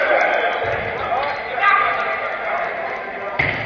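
Players' voices calling out across an indoor football hall, with reverberation, and a loud shout about two seconds in. A short thud, like a ball being kicked, comes near the end.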